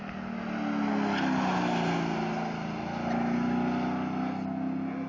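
Race vehicle's engine under power as it laps a paved track and passes close by. It is loudest about one and a half to two seconds in and swells again near four seconds, its note rising and falling.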